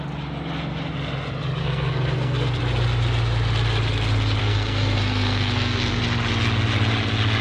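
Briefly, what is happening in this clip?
WWII propeller fighters (Hurricane, Spitfire and P-51 Mustang) flying past with a steady engine drone.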